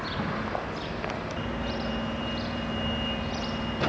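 Outdoor town-street ambience: a steady hum that begins about one and a half seconds in, with short high chirps and a single sharp click near the end.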